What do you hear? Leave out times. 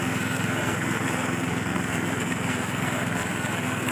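Petrol walk-behind rotary lawn mower running steadily under load as it is pushed through grass, the blade cutting.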